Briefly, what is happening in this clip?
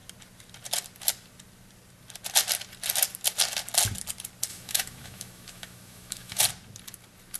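An 8x8 puzzle cube being turned by hand: irregular runs of quick plastic clicks and clacks as its layers turn, broken by short pauses.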